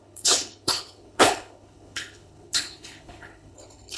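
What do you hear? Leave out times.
Close-miked eating sounds of a soupy meal eaten by hand: a string of short, wet smacks and squelches from the mouth and fingers, about eight in all.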